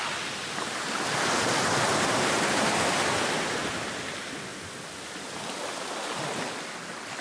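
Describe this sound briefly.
Ocean surf: waves break one after another, each rising to a rush and falling away.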